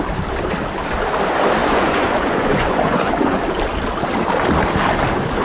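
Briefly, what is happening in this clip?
Sea kayak being paddled: the paddle blades dip and splash in calm sea water on alternate sides, over a steady rush of water along the hull.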